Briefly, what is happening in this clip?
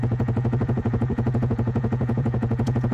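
Honda Monkey 125's single-cylinder engine running steadily through an aftermarket Aodonly Racing high-mount exhaust: a loud, even, rapid exhaust beat that holds one pitch with no revving.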